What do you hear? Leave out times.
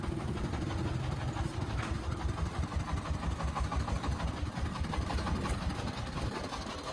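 24-horsepower single-cylinder diesel engine of a three-wheeled công nông truck chugging close by as the loaded truck creeps along, its beat quickening and swelling with the throttle a few times.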